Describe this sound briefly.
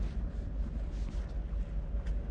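Low rumble of wind on the microphone over a steady motor hum.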